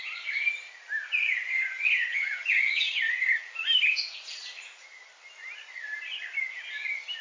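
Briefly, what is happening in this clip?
Small birds chirping and chattering in quick, high-pitched calls, coming in three busy spells with quieter gaps between.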